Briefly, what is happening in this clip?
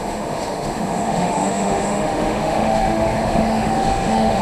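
A distant engine drones steadily.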